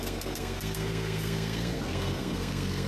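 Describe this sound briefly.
A small engine or motor running steadily in the background.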